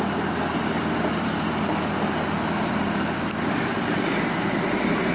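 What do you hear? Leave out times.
Leopard 1 armoured recovery vehicle's V10 multi-fuel diesel running steadily as the tank manoeuvres.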